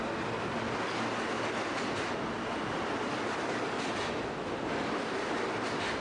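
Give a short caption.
New York City subway R train running past the platform and pulling away: a steady rumble of wheels on rail with repeated clacks over the rail joints.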